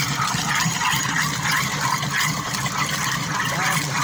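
Water spurting from an air-lift pump's discharge pipe and splashing into a plastic water tank, the flow coming unevenly.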